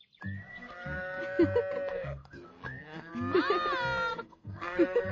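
Cow mooing three times in long, drawn-out calls, the middle one bending in pitch.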